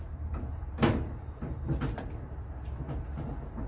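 Silicone spatula scraping and knocking against an aluminium saucepan while stirring thick brigadeiro, in irregular short scrapes with one sharper knock about half a second in.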